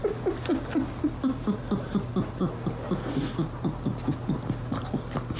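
Small dog whimpering in a fast rhythm of short whines, each dropping in pitch, about four or five a second, fading out near the end.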